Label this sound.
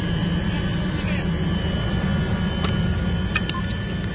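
helicopter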